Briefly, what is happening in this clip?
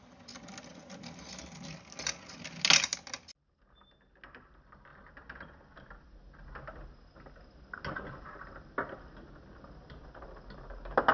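Glass marbles clicking against each other and rolling along the automaton's 3D-printed marble-run track, with its motor-driven auger mechanism ticking as it turns. The clicks come irregularly.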